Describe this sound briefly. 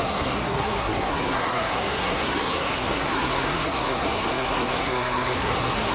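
Volkswagen GTI's turbocharged 2.0-litre four-cylinder under way, heard through an APR Carbonio intake: a loud engine and intake sound with turbo whistle.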